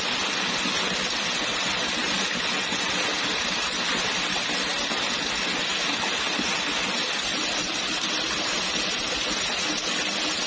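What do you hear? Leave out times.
Falling water splashing in a steady, unbroken rush, loud and even throughout.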